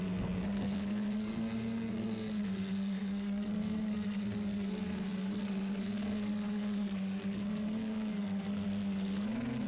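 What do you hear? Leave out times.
Hobbyking SK450 quadcopter's four NTM 28-26 1000 kV brushless motors and propellers whining loudly, heard close up from the onboard camera.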